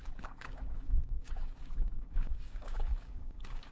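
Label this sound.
water splashing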